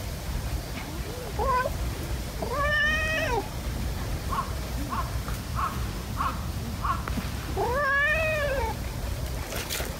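Brown tabby cat meowing: two long meows that rise and fall in pitch, about a second each, with a short rising call before the first and a string of about five short chirping mews between them.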